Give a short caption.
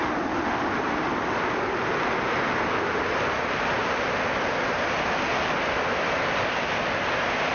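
Steady rush of wind and propeller noise picked up by a drone's onboard camera in flight, with a faint steady hum from the motors underneath.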